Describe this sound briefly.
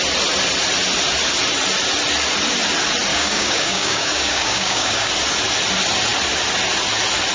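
Artificial rain from a leak-test rain rig pouring steadily onto a car's roof and rear window: an even hiss of falling water, a water test to find where the trunk leaks.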